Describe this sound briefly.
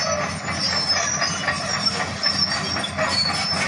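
Hitachi Zaxis hydraulic excavator working: its diesel engine runs steadily, with high-pitched metallic squeals and short clanks from the machine's moving parts.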